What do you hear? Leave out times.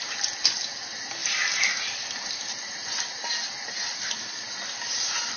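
A pot of beans simmering with a steady soft hiss while a sofrito is scraped into it from a pan. A couple of light clicks come from the utensil against the pan.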